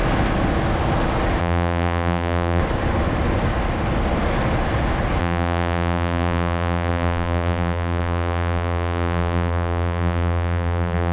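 Car driving along a paved road: a steady rush of tyre and wind noise over a low rumble, with no change in pace.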